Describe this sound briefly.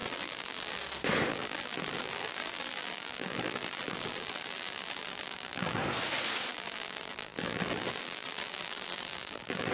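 Consumer fireworks.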